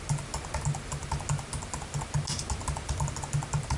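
Typing on a computer keyboard: a quick, uneven run of faint key clicks as a search term is typed in, with one sharper, louder keystroke a little past halfway.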